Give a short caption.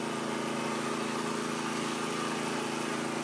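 A mud boat's outboard mud motor running steadily under way, its engine note holding nearly constant.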